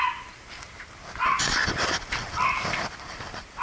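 A dog barking repeatedly, about four short barks evenly spaced a little over a second apart, with a few sharp knocks in the middle.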